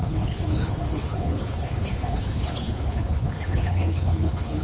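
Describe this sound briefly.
Birds chirping: short, falling chirps repeated throughout.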